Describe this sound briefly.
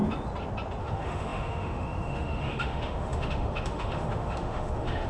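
Guinea fowl calling, quick runs of short repeated notes over a steady background noise.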